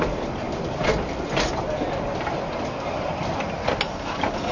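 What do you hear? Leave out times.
A narrow-gauge steam train's coaches rolling slowly past at close range, with a steady rumble and irregular clicks and knocks from the wheels over the rail joints.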